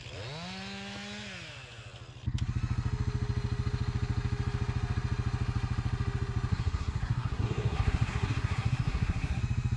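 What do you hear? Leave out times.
Gasoline chainsaw cutting a large white pine log, running loud and steady at high speed.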